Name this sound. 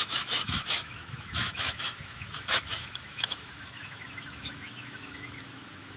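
hand saw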